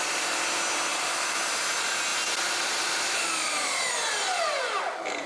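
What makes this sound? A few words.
miter saw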